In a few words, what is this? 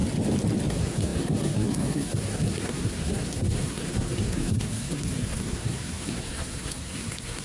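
noise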